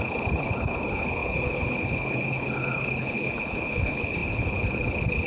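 Crickets trilling in one steady high unbroken note, with short irregular low thumps on the microphone.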